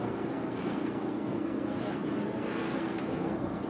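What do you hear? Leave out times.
Catamaran tour boat's twin turbocharged Detroit Diesel engines running with a steady, even drone, under a rush of water and wind buffeting the microphone.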